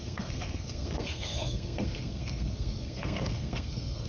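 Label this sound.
footsteps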